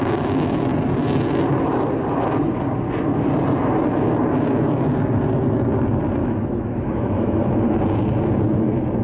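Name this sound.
jet aircraft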